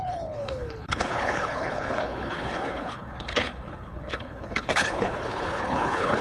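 Skateboard wheels rolling on concrete, with several sharp clacks of the board hitting the ground, the loudest about four and a half seconds in. A short falling tone sounds at the start.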